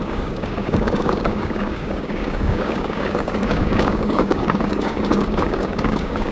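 Mountain bike rolling down a rocky trail: tyres crunching over loose stones and the bike rattling, with a constant patter of small knocks and clicks.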